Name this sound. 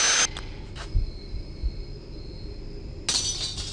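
angle grinder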